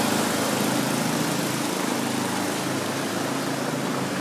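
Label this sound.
motorbike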